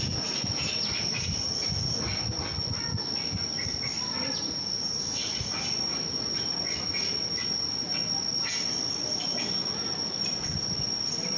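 Insect drone: one steady, high-pitched tone that does not break. Two short, even higher calls come in about eight and a half and nine and a half seconds in.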